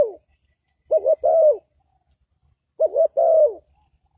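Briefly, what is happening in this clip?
Spotted dove cooing.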